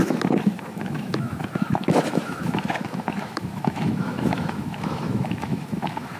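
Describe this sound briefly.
A ridden horse moving on a soft dirt arena: muffled hoofbeats with a few sharper knocks at uneven intervals.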